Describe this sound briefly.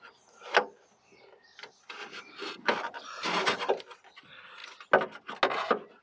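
Wooden hammer handle knocking and scraping inside a Ford Mondeo's steel boot lid as it is levered against the panel to push a dent out from behind. The knocks come irregularly, mixed with short rubbing scrapes.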